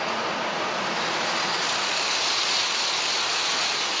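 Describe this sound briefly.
Tohoku Shinkansen train, a coupled E3-series and E2-series set, passing at high speed: a loud, steady rush of air and wheel-on-rail noise.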